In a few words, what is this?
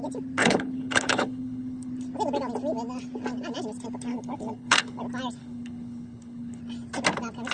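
power tool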